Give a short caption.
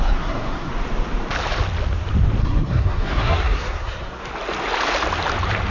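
Sea waves washing and rushing past a sailing yacht under way, with wind buffeting the microphone in a low rumble.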